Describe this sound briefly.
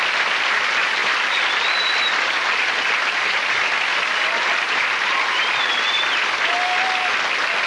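Studio audience applauding steadily, with short whistles and calls scattered through it.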